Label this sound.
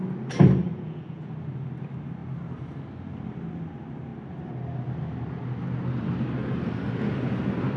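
background noise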